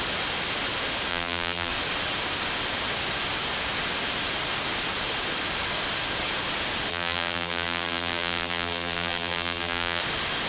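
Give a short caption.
Loud, unbroken static hiss like white noise, brightest in the treble, with faint steady high whine tones running through it.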